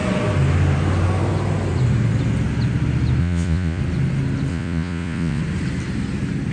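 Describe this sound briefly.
A steady low mechanical hum, like a motor running nearby, with a few faint clicks.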